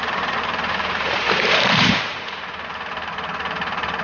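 A tree falling: a rushing crackle of branches builds about one and a half seconds in and ends in a heavy thud at about two seconds. A steady engine hum runs underneath.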